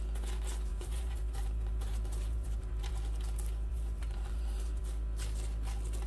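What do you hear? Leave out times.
A steady low hum, with faint, irregular rustling and light crackling of fried dough balls being rolled by hand in granulated sugar on a plate.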